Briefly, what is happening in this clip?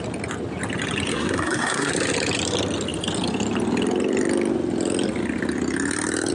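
Harley-Davidson V-twin motorcycles running and revving at low speed, the engine sound swelling and fading several times as bikes go by.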